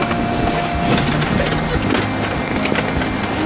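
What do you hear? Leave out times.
Hands pressing and rubbing a thin adhesive-backed carbon fiber cover down onto a car's center console.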